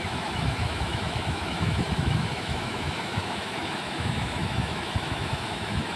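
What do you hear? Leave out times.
Small waterfall pouring into a pool: a steady rushing noise with an uneven low rumble beneath it.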